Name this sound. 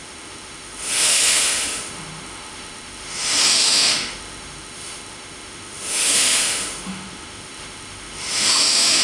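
breathing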